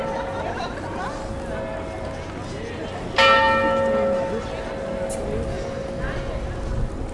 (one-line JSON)
{"title": "frankfurt, fahrtor, bells", "date": "2011-09-01 10:00:00", "description": "bells, silence in the city", "latitude": "50.11", "longitude": "8.68", "altitude": "105", "timezone": "Europe/Berlin"}